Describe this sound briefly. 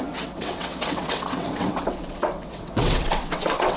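Kitchen handling noises: a few knocks as things are moved and set down on a counter.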